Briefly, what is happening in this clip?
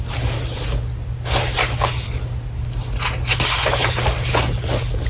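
Pages of a paperback book being flipped and turned by hand: a scattered run of soft, brief paper rustles.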